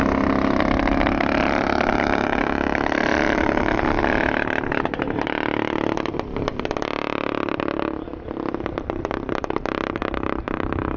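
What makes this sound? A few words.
motorcycle engine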